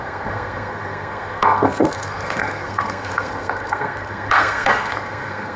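Water splashed onto bare skin, a string of sharp wet splats: a cluster about one and a half seconds in, smaller ones after, and the two loudest about four and a half seconds in.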